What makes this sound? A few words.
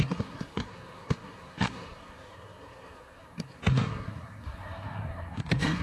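fireworks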